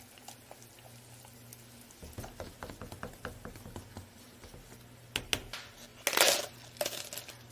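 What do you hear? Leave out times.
Canned soda poured into a plastic cup of mango syrup, with sharp clatters of ice and plastic cups handled on a steel counter. A steady low hum runs underneath.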